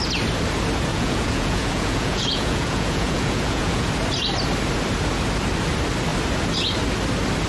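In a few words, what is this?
house sparrow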